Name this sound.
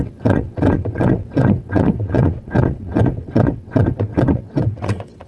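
car engine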